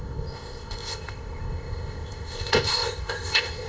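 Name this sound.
metal tool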